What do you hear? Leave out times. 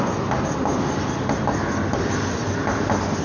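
Chalk writing on a chalkboard.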